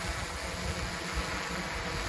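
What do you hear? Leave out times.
DJI Matrice 600 hexacopter's six rotors droning steadily as it flies overhead, with gusty wind buffeting the microphone.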